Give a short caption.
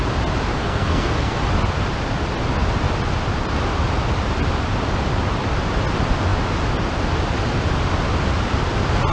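Steady rush of wind over the onboard camera microphone of an FPV model plane in flight.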